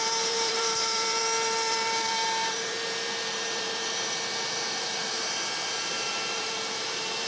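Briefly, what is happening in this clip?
CNC router spindle cutting a circular recess in half-inch birch plywood, a steady high machine whine.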